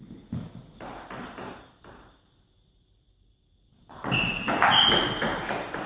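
Table tennis ball clicking back and forth off rackets and table in a rally: a run of quick clicks, a short lull, then a louder, busier stretch of hits with short squeaks, likely shoes on the hall floor, about four and a half seconds in.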